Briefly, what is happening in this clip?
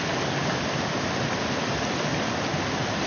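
A shallow river flowing, a steady, even rush of water.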